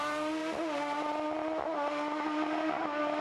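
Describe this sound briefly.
Hill-climb race car engines revving hard through tight corners, the pitch climbing and dropping with each gear change and throttle lift, with tyre squeal as the cars slide. The sound jumps abruptly between cars several times.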